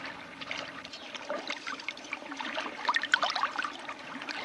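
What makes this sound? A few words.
water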